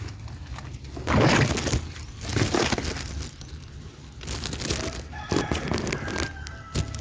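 Leaves and branches rustling and crackling as they brush against the phone up close, in several short bursts, the loudest about a second in.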